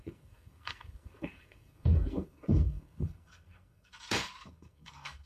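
Toy foam-dart blaster being handled and fired: a few separate knocks and thumps, with a sharp snap about four seconds in and lighter clicks near the end.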